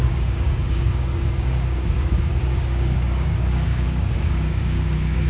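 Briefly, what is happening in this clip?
An engine running steadily at one constant speed, a low, even hum.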